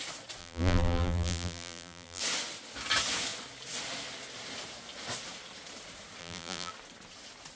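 A twig broom sweeping and a long-handled shovel scraping dry leaves and dirt across an earthen floor, in irregular strokes. There is a heavy thump about a second in.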